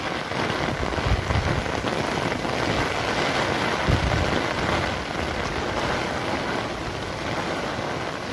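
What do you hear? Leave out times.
Heavy rain with strong gusty wind, a steady hiss broken by occasional low thuds.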